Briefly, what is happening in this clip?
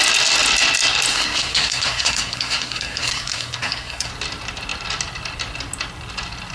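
A hand swirling water and colourful balls in a glass aquarium.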